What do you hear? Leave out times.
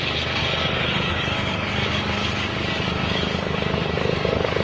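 Helicopter flying overhead, its rotor beating steadily in a fast low chop.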